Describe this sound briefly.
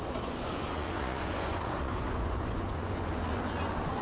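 Street traffic noise: a steady low rumble of vehicle engines under a general roadway hiss.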